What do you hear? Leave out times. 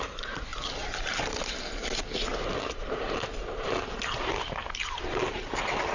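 Crushed ice with passion fruit pulp being bitten and chewed close to a clip-on microphone: a dense, loud run of crunches and crackles. A metal spoon scrapes and scoops through the ice in the bowl between bites.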